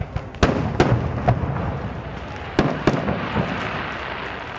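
Aerial fireworks shells bursting with sharp bangs, two about half a second apart in the first second and two more near three seconds, followed by a fading hiss.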